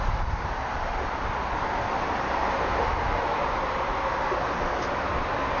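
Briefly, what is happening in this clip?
Road traffic passing a tram stop.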